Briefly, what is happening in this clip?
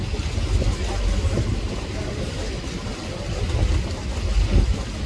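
Staten Island Ferry under way: a continuous low rumble of engine, water and wind, heaviest in the deep range and swelling unevenly.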